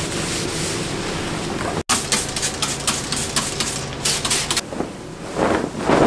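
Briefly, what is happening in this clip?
Housekeeping sounds in a small room: a microfiber cloth rubbing over furniture and a telephone, a drawer being opened, and many scattered clicks and knocks of objects being handled, with two longer stretches of rubbing hiss.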